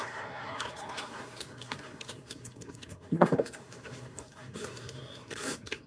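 Mouth sounds of eating noodles from a bowl held to the lips: slurping and chewing, with one loud slurp about three seconds in and a few smaller ones near the end.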